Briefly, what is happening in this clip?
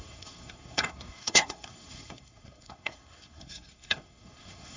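Split kindling sticks knocking and clattering as they are laid onto a burning fire in a steel fire stand: a few sharp wooden knocks.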